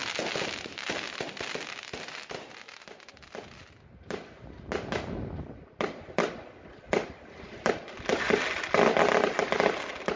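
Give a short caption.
Fireworks display.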